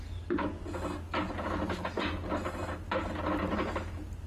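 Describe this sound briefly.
Brake shoes dragging lightly inside a hand-spun Ford 4000 tractor rear brake drum: a scratchy rubbing that comes in repeated swishes as the drum is pushed round, with a few knocks from the gears turning. The slight drag is the sign that the star-wheel adjuster is set about right.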